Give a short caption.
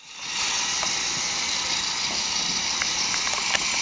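Small electric motor and plastic gears of a toy radio-controlled truck running in reverse with a steady whirring buzz.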